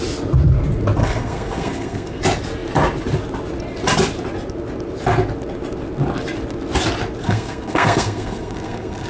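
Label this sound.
card pack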